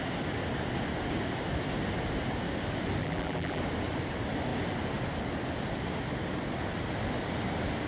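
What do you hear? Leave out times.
The Neckar river in flood, fast brown water rushing steadily under a bridge.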